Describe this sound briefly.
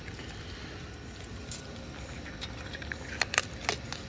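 Raccoon eating dry kibble from a metal bowl: scattered sharp crunches and clicks of kibble against the bowl.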